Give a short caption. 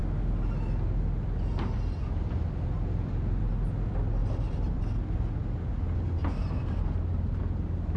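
A large engine running steadily with a low drone, with a few faint clicks over it.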